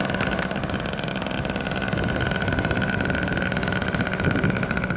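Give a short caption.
Engine of a radio-controlled scale Cessna 182 model airplane running steadily at high power.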